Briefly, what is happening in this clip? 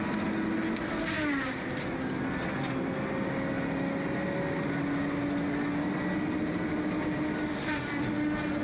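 Tracked feller-buncher with a disc-saw felling head running hard.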